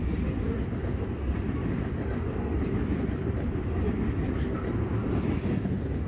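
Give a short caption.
Freight train's tank cars rolling past close by: a steady, loud rumble of steel wheels on the rails, with a repeating clickety-clack as the wheels pass over the track joints.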